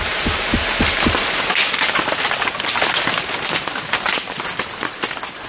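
Dry leaf litter crackling and rustling, with many irregular sharp crackles over a soft hiss.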